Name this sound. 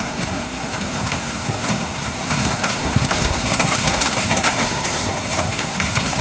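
horse hooves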